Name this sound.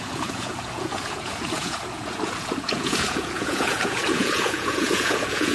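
water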